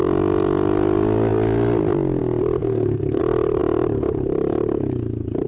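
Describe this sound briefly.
Dirt bike engine heard up close from the rider's onboard camera, running hard along the track.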